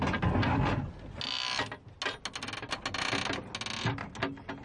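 Cables being pulled and fed through a hole in a wooden cabinet: a run of rattling, scraping clicks, with two longer scraping bursts about one and a half seconds in and around three seconds.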